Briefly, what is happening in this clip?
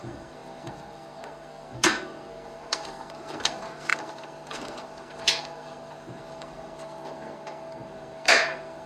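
Film projector machinery in a cinema projection room giving a steady hum, with irregular mechanical clicks and knocks over it.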